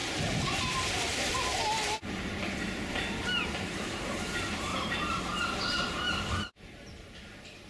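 Outdoor ambience of distant voices, people and children calling, over a steady wash of background noise. It cuts off suddenly about one and a half seconds in to quieter outdoor ambience with a few short chirps, then drops to fainter ambience near the end.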